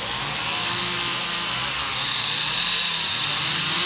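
Background chatter of distant voices over a steady low mechanical hum, at an even level.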